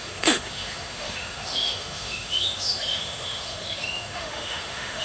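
Small birds chirping in short, scattered calls over a steady outdoor hush, with one sharp tap about half a second in.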